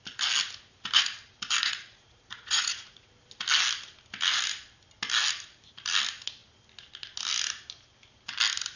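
Handheld tape runner drawn across cardstock in short strokes, about fifteen quick scraping zips, roughly one and a half a second, laying adhesive down.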